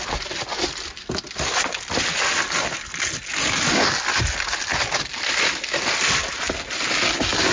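Reflectix foil bubble-wrap insulation crinkling and crackling irregularly as it is handled and pressed into a car door's window frame, with scattered small clicks.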